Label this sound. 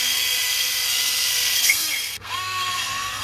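power drill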